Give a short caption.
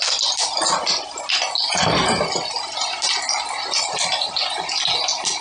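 Salmon patties frying in hot oil in a skillet: a steady sizzle with many irregular crackles and pops.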